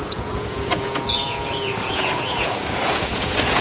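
Steady high-pitched insect drone in the woods, with a songbird's repeated short chirps over it and a faint low hum through the middle.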